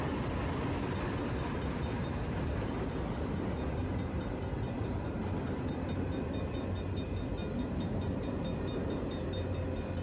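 Union Pacific freight train's autorack cars rolling past on the rails, with the crossing's RACO mechanical bell ringing in rapid, even strikes throughout.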